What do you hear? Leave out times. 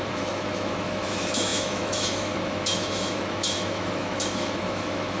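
Steady low hum of a ship's engines and machinery.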